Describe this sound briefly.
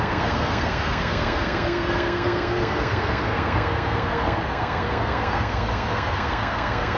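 Boeing 747-400 jet airliner taxiing on low engine power: a steady, loud rumble and hiss from its four jet engines.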